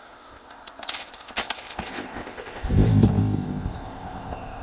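Kenne Bell–supercharged 5.4 Triton V8 of a 2002 Ford Lightning being started: a few clicks, then the engine catches nearly three seconds in with a flare of revs and settles back toward idle.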